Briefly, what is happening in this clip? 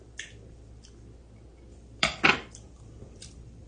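Someone eating with a metal spoon: a few separate clicks and clinks of the spoon and mouth noises of chewing.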